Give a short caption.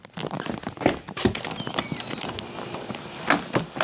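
Crinkling and rustling handling noise with many irregular clicks and knocks, from a handheld camera being carried through a doorway and outside.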